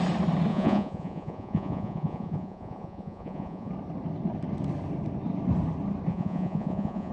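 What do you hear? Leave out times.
Steady mechanical rumble of a gondola cableway running, with a few sharp clacks.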